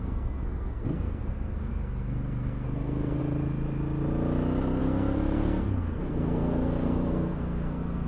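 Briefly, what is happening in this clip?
Honda Africa Twin Adventure's parallel-twin engine pulling hard on a winding road. The revs climb and fall, and the pitch drops suddenly several times as the rider shifts and rolls off the throttle.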